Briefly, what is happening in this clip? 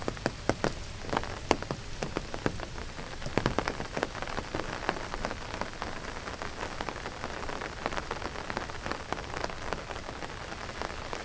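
Steady rain falling, with many close drops tapping sharply at irregular moments over the even hiss.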